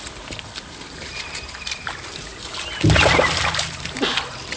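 African wild dogs playing in a muddy puddle, splashing and scuffling: quiet at first, then a loud splashing burst about three seconds in and a smaller one a second later. Faint high bird chirps near the end.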